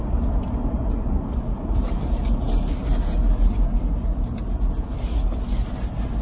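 Steady low rumble of a car heard from inside its cabin, with faint clicks of chewing over it.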